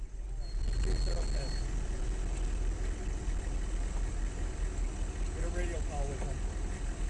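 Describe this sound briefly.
Vehicle engine running loud and low, heard from inside the cab.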